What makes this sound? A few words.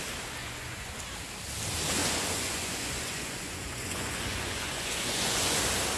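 ocean waves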